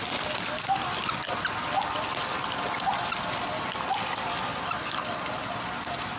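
Long-tailed macaques eating on dry leaf litter: scattered sharp clicks and crackles of food being bitten and leaves being handled, the loudest about two seconds in, with short faint squeaks every second or so.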